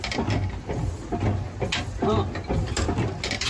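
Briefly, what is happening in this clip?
Old 35 HP Hornsby single-cylinder diesel engine being turned over by hand at the flywheel during starting.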